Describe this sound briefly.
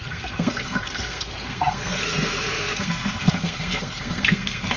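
Kitchen pull-down faucet running, its stream of water pouring onto berries in a bowl as they are rinsed.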